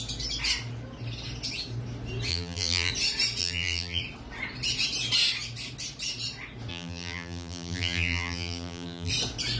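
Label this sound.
parakeet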